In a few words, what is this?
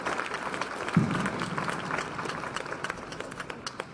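applause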